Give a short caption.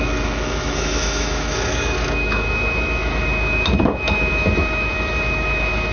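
Small wood lathe running steadily with a constant hum and thin whine.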